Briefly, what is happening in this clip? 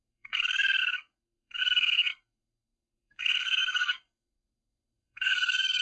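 Asian palm civet calls played as a hunting lure.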